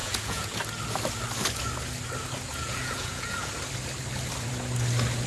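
Haswing 1 hp electric boat motor running with a steady hum and a wavering higher whine, getting louder about four and a half seconds in, with scattered light clicks and knocks.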